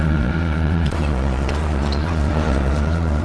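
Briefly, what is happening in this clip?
A fishing boat's engine running steadily, a low even drone.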